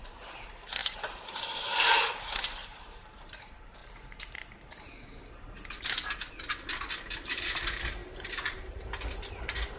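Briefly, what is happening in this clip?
Irregular knocks, clatter and scrapes as a large station-name sign board is handled and fixed to a wall by workers on stepladders.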